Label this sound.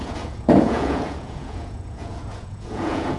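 thud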